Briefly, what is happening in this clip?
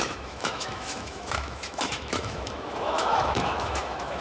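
Shuttlecock being struck back and forth with badminton rackets in a fast doubles rally.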